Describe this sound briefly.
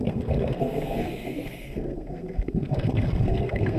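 Scuba diver breathing through a regulator, heard underwater through a GoPro housing.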